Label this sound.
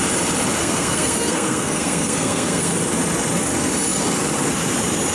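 turboprop aircraft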